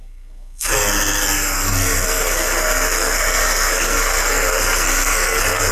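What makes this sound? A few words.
electric eraser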